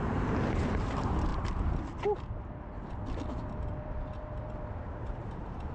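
Wind rushing over the microphone and road rumble as a Wolf King GTR electric scooter pulls away from a stop and picks up speed, with a faint steady whine in the second half and a brief chirp about one and a half seconds in.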